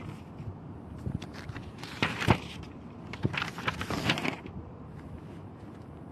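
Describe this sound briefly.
Spiral-notebook paper pages rustling and crinkling as they are handled and turned, in three short bursts.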